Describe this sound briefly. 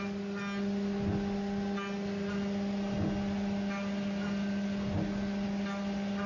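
Haas CNC vertical mill's end mill cutting an aluminium paintball marker body in a first material-removal pass, with a steady hum from the spindle and cut.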